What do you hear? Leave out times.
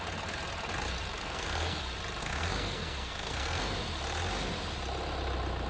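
Mitsubishi Canter's 4D34 four-cylinder diesel engine running at idle, heard close up from the open engine bay.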